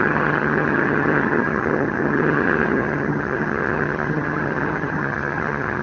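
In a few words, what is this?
wind and water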